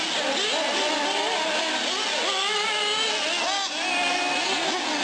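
Several nitro RC cars' small glow engines running on a dirt track, their high-pitched whines overlapping and swinging up and down in quick revs as the cars accelerate and brake through the corners.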